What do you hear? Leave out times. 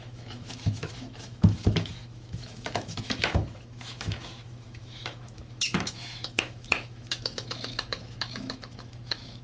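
Savannah kitten's paws pattering and scrambling on a tile floor as it pounces on a feather wand toy, with scattered sharp taps and clicks of paws, claws and the toy striking the tiles. A steady low hum runs underneath.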